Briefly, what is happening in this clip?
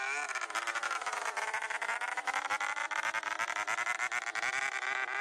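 Nitro two-stroke engine of a radio-controlled biplane running in flight.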